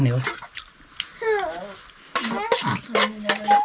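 Voices talking in short phrases, with a few short clicks between the words.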